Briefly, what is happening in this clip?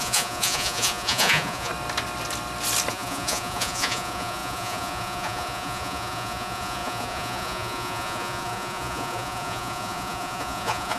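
Steady hum of a biosafety cabinet's blower, with several fixed tones.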